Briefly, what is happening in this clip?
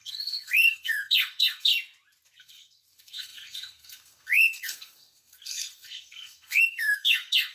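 Tropical mockingbird singing: a string of varied phrases of quick whistled and chattering notes, several of them opening with the same upward-sweeping whistle.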